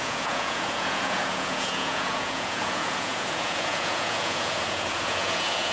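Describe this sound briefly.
Heavy diesel buses and a tanker truck climbing a steep uphill grade past close by, engines running under load, with people talking in the background.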